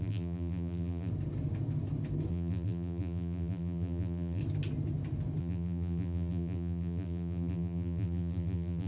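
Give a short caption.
Steady low rumble inside the cab of a VL10 electric locomotive running along the line, with a few sharp clicks scattered through it.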